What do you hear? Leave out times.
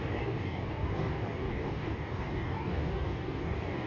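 Pacific National SteelLink freight train passing over a bridge.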